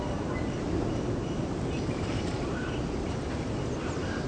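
Outdoor rural ambience: a steady background hiss with a few faint, scattered bird calls.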